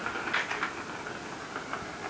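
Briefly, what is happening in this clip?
Irregular hard plastic clicks and knocks as a kitten paws at a plastic circuit ball-track toy, with the ball rattling along inside the track.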